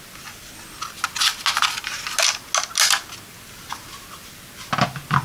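Hard plastic clicking and scraping as the wiring-harness plug is worked out of its clip on the back of a First Alert smoke alarm's plastic base: a quick run of sharp clicks in the first half, then two duller knocks near the end.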